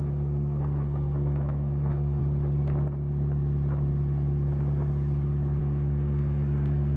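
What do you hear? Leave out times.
Engine of a small wooden river ferry boat running steadily under way, a deep continuous drone.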